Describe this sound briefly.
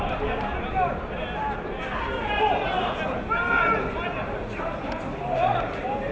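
Spectators chatting indistinctly close by.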